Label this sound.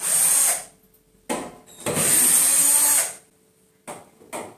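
drill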